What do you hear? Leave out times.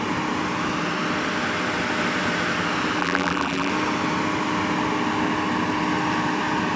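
Heavy diesel engines of a long-reach excavator and a mobile crane running steadily while lifting a steel plant frame; the engine note swells and falls a couple of times as the machines take load.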